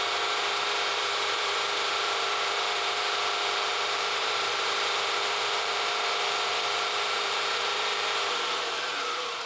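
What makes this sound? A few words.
car engine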